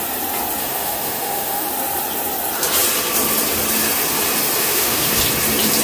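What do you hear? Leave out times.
Water spraying hard from a Kohler Ajuste 3-in-1 handheld shower head with its flow restrictor removed, hitting the tile walls of the shower in a steady rush.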